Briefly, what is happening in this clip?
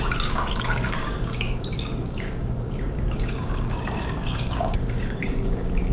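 Whey running from a cloth bag of strained yogurt into a glass jug.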